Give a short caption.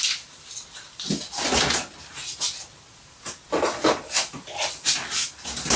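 Scattered light knocks, clicks and rustles of things being handled.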